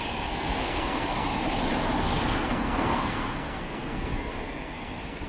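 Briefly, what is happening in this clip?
Steady rush of wind and tyre noise from a mountain bike ride on wet roads, with vehicles swishing past several times.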